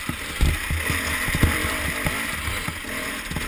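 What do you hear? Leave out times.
Dirt bike engine running on the move along a rough trail, heard muffled through the camera housing.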